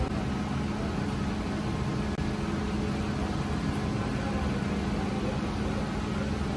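Steady mechanical hum and low rumble of a gas-fired bread oven running. A steady low drone joins in about half a second in.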